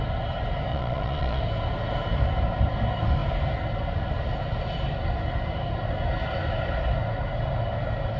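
Air ambulance helicopter running on the ground with its main rotor turning: a steady turbine whine over a low rumble, holding an even pitch throughout.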